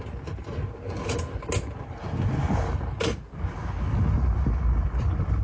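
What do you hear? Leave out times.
Handling noise inside a clear plastic glove box: rubber gloves rubbing and knocking against the plastic over a low rumble, with several sharp clicks of plastic petri dishes and lids.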